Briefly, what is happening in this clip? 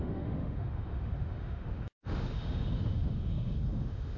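Loud wind rushing and buffeting over a GoPro's microphone during a paraglider flight.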